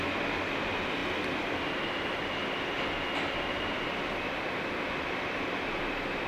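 Steady running noise inside a New York City Subway R160 car moving through a tunnel: wheels on the rails and the car's running rumble. A faint high whine comes in about one and a half seconds in.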